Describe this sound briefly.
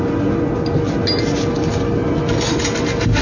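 A brush spreading oil over the surface of a cast-iron skillet: faint, rapid back-and-forth scraping strokes.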